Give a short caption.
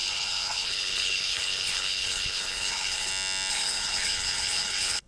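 Electric hair trimmer running with a steady, high buzz as its blade edges around the ear and neckline.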